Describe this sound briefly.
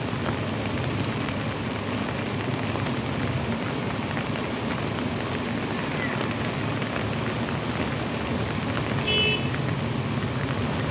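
Floodwater rushing steadily down a flooded street channel and pouring from a wall culvert, an even rush of water.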